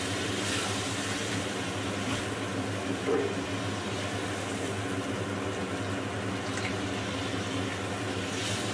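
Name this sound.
sizzling pan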